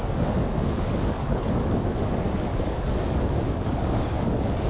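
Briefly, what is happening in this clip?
Steady low rumble of a car driving on city streets: tyre and road noise mixed with wind on the microphone.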